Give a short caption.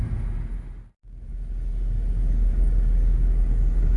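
Car driving along a road: a steady low rumble of engine and tyre noise.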